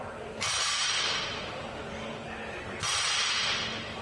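Two sharp hissing rushes, one about half a second in and one about three seconds in, each starting suddenly and fading out over about a second, over a faint steady low hum.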